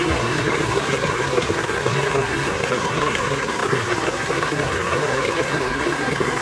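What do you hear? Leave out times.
Chicken curry boiling vigorously with oil in an open pressure cooker pot, a steady bubbling sizzle as the masala is fried down (bhunai).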